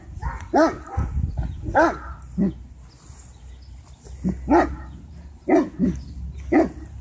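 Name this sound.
dog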